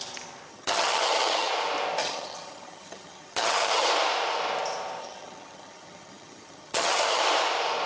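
Three shots from a Savage Mark II bolt-action .22 LR rifle, a few seconds apart, each followed by an echoing ring that dies away over about two seconds.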